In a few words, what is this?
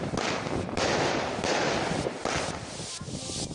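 fireworks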